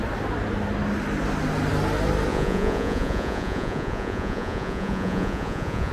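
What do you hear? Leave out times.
Road traffic on a city street: a steady hum of car engines and tyres.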